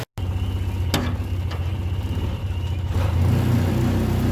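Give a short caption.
Engine of a Ranger side-by-side utility vehicle running while it drives over rough, grassy ground.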